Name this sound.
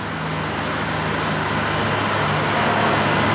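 wheel loader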